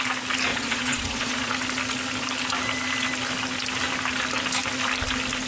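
Flour-coated wakasagi (pond smelt) deep-frying in a pan of hot oil: a steady sizzle with many scattered crackles as the batter crisps. A steady low hum runs underneath.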